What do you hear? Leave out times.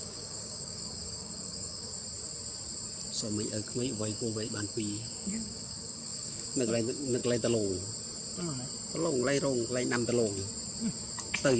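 Steady, high, unbroken drone of an insect chorus.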